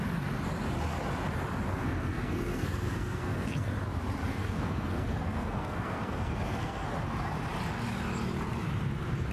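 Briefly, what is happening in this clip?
Steady, continuous road traffic noise: a mix of vehicle engines and passing cars.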